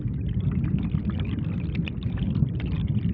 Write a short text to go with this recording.
A mono recording with a single piezo hydrophone in a torrent of rushing water after heavy rain. This is typical of the warped audio image from piezo elements unless they are bonded to a much larger resonator. The recorder was a Mix Pre 3.